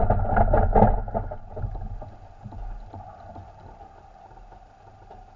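Single-seater racing car's engine crackling and sputtering as the car comes to rest at the end of a spin. The sound dies away over a few seconds to a faint wind hiss.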